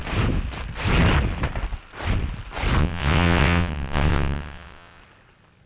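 Small SS360 stunt quadcopter's motors and propellers throttled up in repeated short bursts, heard very close through the camera mounted on the drone's underside, with prop wash blasting the microphone. Each burst carries a motor pitch that rises and falls, and the bursts stop about four and a half seconds in.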